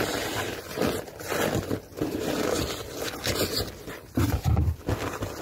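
Thin paper napkin wrapping rustling and crinkling in faint, irregular bursts as a small gift is unwrapped by hand, with a soft low bump about four and a half seconds in.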